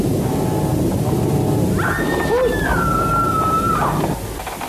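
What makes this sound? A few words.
animal howl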